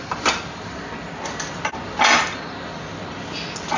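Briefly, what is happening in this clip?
A metal cake tin being knocked and scraped with a utensil to free a baked sponge layer that is stuck to it. The clatters are scattered.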